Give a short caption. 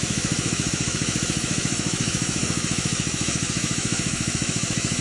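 Miniature pannier tank steam locomotive running: a steady hiss of steam with running noise.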